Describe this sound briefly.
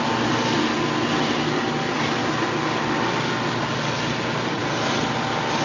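Steady workshop background noise, an even hum and hiss like ventilation.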